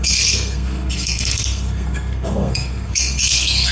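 Lovebirds squawking: harsh screeching calls shortly after the start and again just past three seconds, with a quick run of chattering notes about one and a half seconds in. A steady low hum runs underneath.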